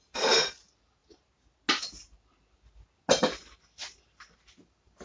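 A steel mixing bowl and metal slotted spoon handled: about four short clatters and scrapes of metal on metal, the first a longer scrape just under half a second long.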